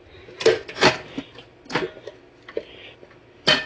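A handful of sharp clicks and knocks as the parts of a Crock-Pot triple slow cooker are handled, the small crocks and their mounts being fitted onto the base; the loudest knock comes a little over half a second in.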